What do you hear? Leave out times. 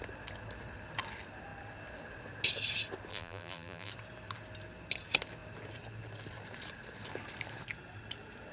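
A metal fork clinking and scraping against a stainless steel plate as noodles are gathered up, in scattered sharp clinks with one longer scrape, with soft chewing in between. A faint steady hum runs underneath.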